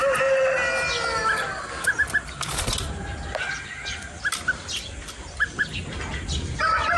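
Poultry calls: one drawn-out call lasting about a second and a half near the start, short chirping notes scattered through, and a few sharp clicks around the middle.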